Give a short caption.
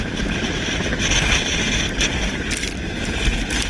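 Helicopter hovering close overhead: steady, loud rotor and engine noise, with the rotor downwash buffeting the microphone.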